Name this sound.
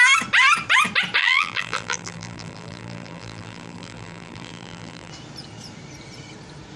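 puppy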